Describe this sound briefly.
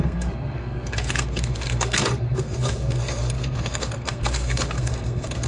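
Groceries and plastic containers being set down and shuffled on the shelves of an open refrigerator: scattered knocks, clunks and plastic rustling, over a steady low hum.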